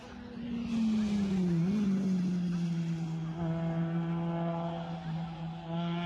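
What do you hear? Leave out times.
Two rally cars pass one after the other on a wet track, engines held at steady high revs.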